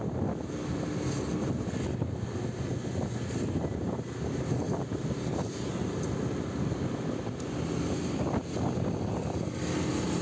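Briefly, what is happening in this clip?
Motorbike engine running steadily while riding along a street, mixed with a steady rush of road noise.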